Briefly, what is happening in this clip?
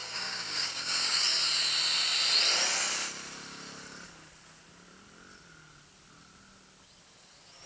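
MJX X400 mini quadcopter's motors and propellers whining, the pitch rising and falling with the throttle.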